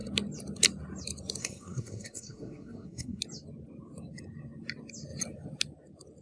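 Fingers, then a screwdriver, scraping and picking caked dirt and dry husks out of a plastic radio case, giving irregular small clicks and scratches.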